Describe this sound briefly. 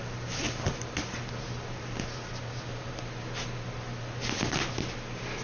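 Soft rustling and scattered small clicks.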